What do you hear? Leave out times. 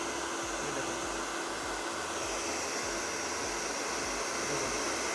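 Choaba 2000-watt hair dryer running on its higher airflow speed: a steady rush of air with a constant motor whine.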